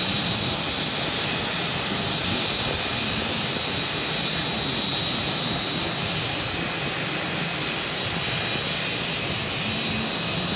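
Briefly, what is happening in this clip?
Aircraft turbine engine running steadily: an even rush of noise with a constant high whine over it.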